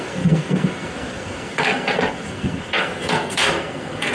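Metal clinks and clicks of an 11/16 open-end wrench on a brass inert-gas hose fitting as it is tightened onto a TIG welder's gas connection. There are a couple of dull knocks about half a second in, then a run of sharper clinks.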